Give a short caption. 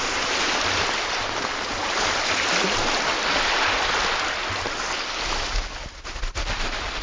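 Small wind-driven waves lapping on open water, with wind rumbling on the microphone.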